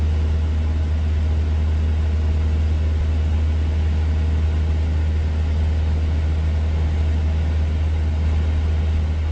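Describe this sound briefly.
Cessna 172's piston engine and propeller droning steadily in flight, heard from on board: a loud, unchanging low drone.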